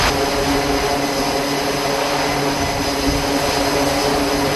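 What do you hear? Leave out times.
Twin Allison T56 turboprop engines of a carrier aircraft running at high power: a steady high turbine whine over a heavy propeller drone.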